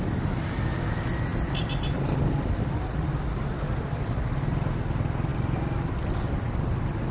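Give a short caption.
Road traffic noise.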